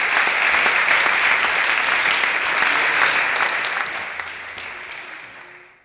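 Audience applauding, a dense patter of many hands clapping, steady for about four seconds and then fading out to silence.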